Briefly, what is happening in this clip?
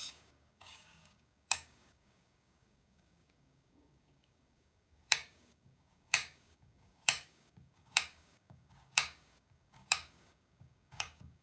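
Kitchen knife chopping a crumbly bubble bar on a marble-and-wood cutting board.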